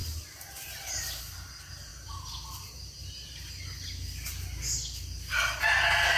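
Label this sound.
bird call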